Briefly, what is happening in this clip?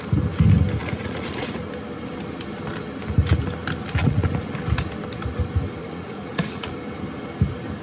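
Cooking handling sounds: kitchen tongs click, and pieces of food knock and drop into a nonstick pan with dull thumps, mixed with paper-towel rustling, over a faint steady hum.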